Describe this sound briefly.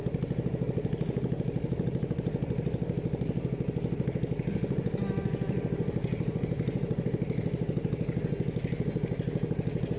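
Small boat's engine running at a steady speed, a loud, even drone with no change in pitch.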